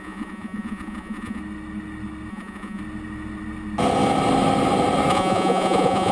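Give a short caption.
Case IH Magnum 315 tractor's diesel engine running steadily as the tractor drives, heard from up on the cab roof.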